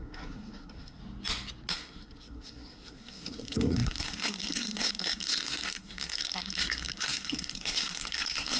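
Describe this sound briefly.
Scattered sharp hard-plastic clicks and a few knocks as a walkie-talkie and its belt clip are handled.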